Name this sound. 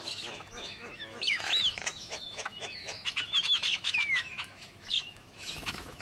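songbird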